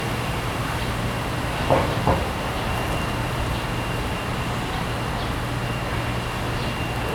Liugongjun Park, Taipei City - in the Park
in the park, Hot weather, Bird calls, Construction noise
Zoom H2n MS+XY
Taipei City, Taiwan